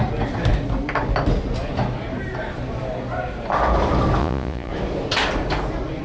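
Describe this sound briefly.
Foosball being played: irregular sharp cracks and clacks of the ball struck by the plastic men and hitting the table walls, with rods knocking, over a background of voices in a large room.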